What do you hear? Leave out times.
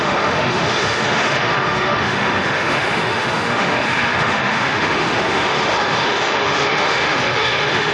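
Airbus A340-600 four-engine jet airliner taxiing, its engines running at a steady level with a faint high whine over the broad jet noise.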